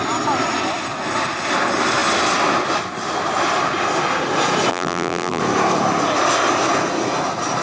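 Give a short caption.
Boeing 737-800 airliner on landing approach, its CFM56 jet engines passing overhead.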